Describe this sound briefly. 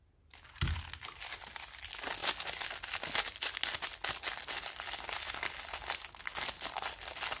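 Hands crinkling and handling plastic candy wrappers and packaging.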